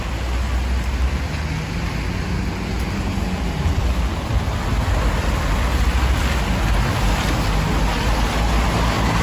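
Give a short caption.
A car passing on a wet road in the rain.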